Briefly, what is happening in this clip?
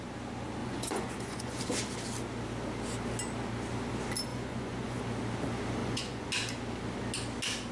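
Small hand tools clinking against a Honda CB450's bare engine crankcase while a small fastener is worked with an Allen key: about ten sharp metal clicks at irregular intervals, over a steady low hum of a shop fan.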